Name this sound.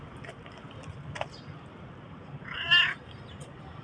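cat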